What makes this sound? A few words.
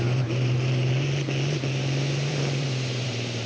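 tractor engine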